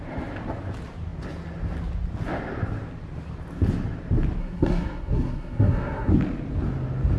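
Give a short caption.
Footsteps on a bare concrete floor with scattered thuds and knocks.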